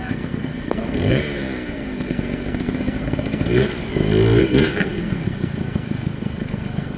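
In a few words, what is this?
motorcycle engine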